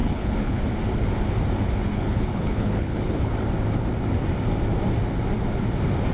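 Motorcycle being ridden at a steady cruising speed: the engine's low, steady hum sits under heavy wind rushing over the microphone.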